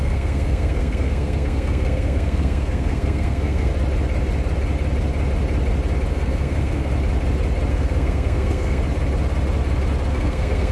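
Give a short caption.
Class 14 diesel-hydraulic locomotive's Paxman Ventura engine idling steadily close by, a deep, even hum.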